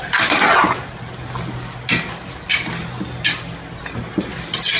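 Metal spoon scraping and knocking against a stainless steel pan while stirring a thick meat and tomato sauce. A longer scrape comes about half a second in, then several separate clicks and scrapes about a second apart.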